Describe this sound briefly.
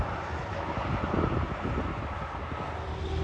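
Highway traffic passing: cars and semi-trucks go by one after another, each swelling and fading with tyre noise over a low engine drone.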